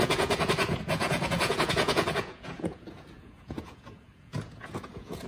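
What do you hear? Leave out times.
Hand-sanding the cut edge of a plastic bumper cowl with 80-grit sandpaper: rapid short back-and-forth scratchy strokes, smoothing the freshly trimmed towbar cutout.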